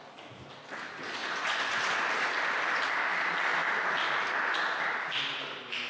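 Audience applauding: the clapping swells in about a second in, holds steady, then fades away near the end.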